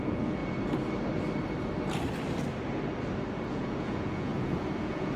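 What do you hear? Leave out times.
Steady train noise beside a DB regional train of red passenger coaches: a constant rumble with a faint steady high whine.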